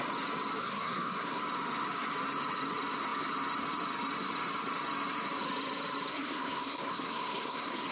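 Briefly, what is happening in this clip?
Small motor-driven grain mill grinding dried corn kernels into meal. It runs steadily, with a high whine.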